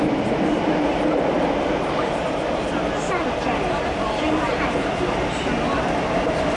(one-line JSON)
{"title": "Zuoying District, Kaohsiung - inside the Trains", "date": "2012-02-25 17:17:00", "description": "from Kaohsiung Arena Station to Ecological District Station, Sony ECM-MS907, Sony Hi-MD MZ-RH1", "latitude": "22.67", "longitude": "120.30", "altitude": "13", "timezone": "Asia/Taipei"}